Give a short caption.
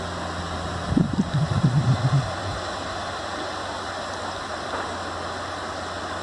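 Steady rushing of a distant small waterfall over rocks.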